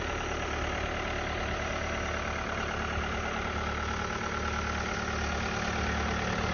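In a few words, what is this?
diesel engine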